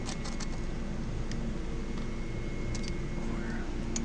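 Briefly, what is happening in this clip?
Steady machine hum of garage room tone, with a few faint ticks and taps.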